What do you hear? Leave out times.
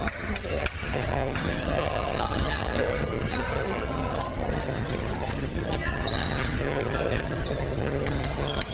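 Basketball game in a gym: a ball bouncing on the hardwood court, sneakers squeaking, and players and spectators calling out, all echoing in the large hall.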